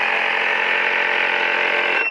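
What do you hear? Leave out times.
Portable air compressor running steadily with a buzzing whine, pumping air through a hose into a plastic water bottle to pressurise it.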